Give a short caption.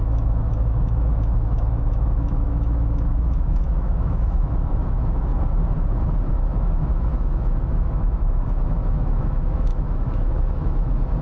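Nissan Navara pickup cruising on an expressway, heard from inside the cabin: a loud, steady low rumble of road and engine noise, with an engine hum that shifts in pitch a few times.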